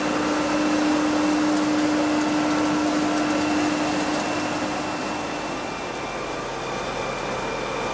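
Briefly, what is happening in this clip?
Scarab Merlin XP truck-mounted vacuum road sweeper running while it sweeps: steady engine and suction-fan noise with a high whine, over its rotating gutter brooms brushing grit.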